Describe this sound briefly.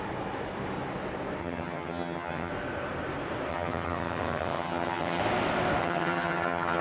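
Rocky Mountaineer passenger train rolling past on the track: a steady rumble of wheels on rail.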